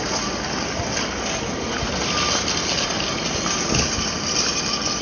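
Ambience of a busy public place: a steady hiss of background noise with a few scattered clicks and knocks.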